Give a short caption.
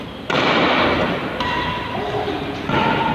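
Badminton racket strikes on shuttlecocks in a multishuttle drill.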